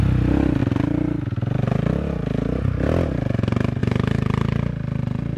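Adventure motorcycle engine pulling up a steep, loose gravel climb, its note rising and falling with the throttle, with clattering and scraping from stones and the bike.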